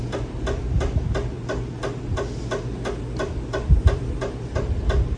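Steady, rapid, even ticking, about four ticks a second, over a low rumble, with a dull thump about four seconds in.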